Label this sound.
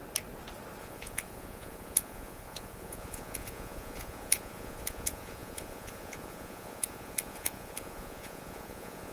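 lock pick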